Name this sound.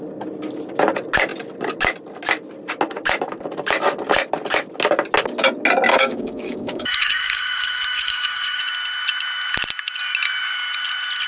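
power tools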